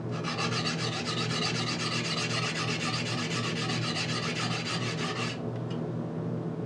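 Usuba knife blade stroked rapidly back and forth on a convex-surfaced whetstone, a gritty rhythmic scraping that starts just under half a second in and stops about five and a half seconds in. The blade face is being ground to reach a low spot that a flat stone would not touch.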